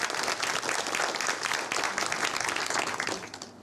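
Audience applauding, many hands clapping together, dying away about three and a half seconds in.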